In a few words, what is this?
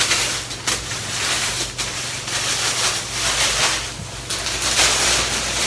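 gown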